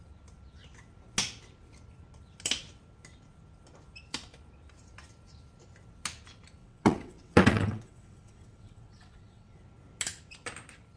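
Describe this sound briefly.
Hand tools snipping and prying apart a satellite set-top box: scattered sharp clicks and snaps of side cutters and pliers cutting wires and plastic.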